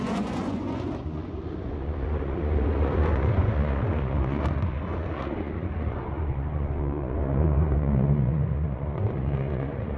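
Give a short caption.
F-16 fighter jet passing overhead, loud.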